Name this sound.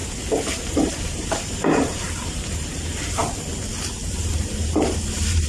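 stirring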